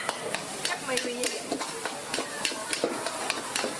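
Metal spatula repeatedly scraping and clinking against a wok as fried rice is stir-fried, over a steady sizzle.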